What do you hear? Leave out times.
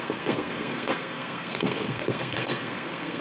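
Scattered light taps and clicks of jigsaw puzzle pieces being handled and set down on a tabletop, about half a dozen in all.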